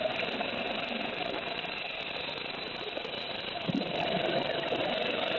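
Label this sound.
scuba bubbles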